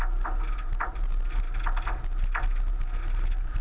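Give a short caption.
1999 Subaru Forester driving slowly over a rough, rutted dirt track with loose stone, picked up by a camera on the roof.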